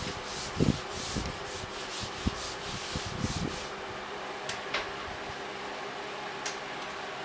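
Felt whiteboard eraser scrubbing back and forth across the board in quick, rough strokes, stopping about three and a half seconds in.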